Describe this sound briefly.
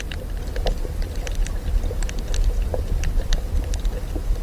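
Underwater ambience on a coral reef: a steady low rumble of moving water with scattered sharp clicks and crackles throughout.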